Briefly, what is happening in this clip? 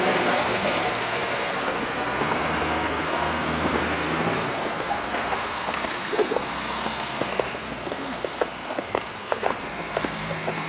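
Town-street noise: a car running by the kerb and indistinct voices.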